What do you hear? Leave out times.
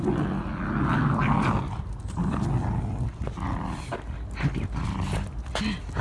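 Small dogs growling in play as they tug on a toy, in a run of low rumbles broken by short pauses, with scattered sharp clicks.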